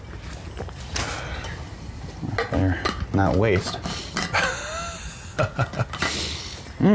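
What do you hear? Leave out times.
Scattered clinks and knocks of glass beer bottles and other items being handled and set down on a table.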